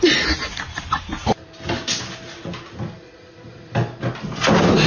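Clicks and knocks, then a louder rattling scrape near the end, from the lid of a metal kitchen bin as a kitten climbs and scrambles on it.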